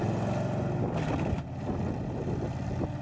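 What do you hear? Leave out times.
Lifted monster truck's engine running and revving as the truck drives over rough ground, its pitch rising and falling with the throttle.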